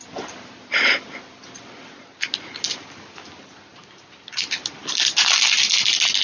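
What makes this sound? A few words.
cat toy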